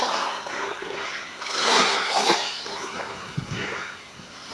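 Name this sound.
waves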